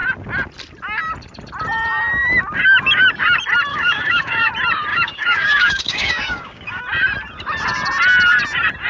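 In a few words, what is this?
bird flock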